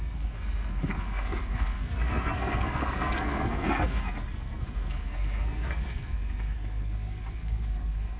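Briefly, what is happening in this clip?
A vehicle on the move.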